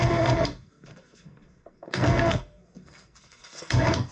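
Small electric toy sewing machine running in three short bursts of stitching: one of under a second at the start, then two shorter runs about two and about four seconds in.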